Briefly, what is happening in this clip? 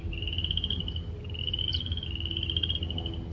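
Frogs calling from the flooded shoreline.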